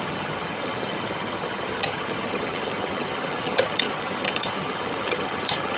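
Small sharp clicks from steel tweezers flipping the tiny slide levers of a miniature DIP switch on a homemade PIC timer board: a single click about one and a half seconds in, then a quick cluster of about five clicks.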